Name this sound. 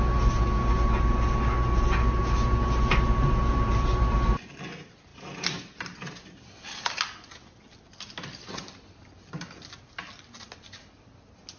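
hum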